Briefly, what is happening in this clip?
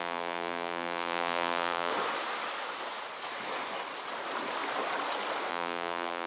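Small waves washing up onto a sandy beach and shallow water lapping at the shore, swelling and easing as each wave comes in and draws back.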